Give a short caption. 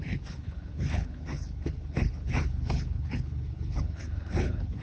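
Colored pencil shading lightly on sketchbook paper: faint, quick, irregular scratching strokes.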